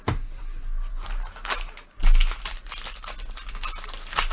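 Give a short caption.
Foil wrapper of a baseball card pack being torn open and crinkled, with scattered sharp crackles.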